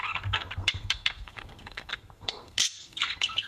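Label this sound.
budgerigar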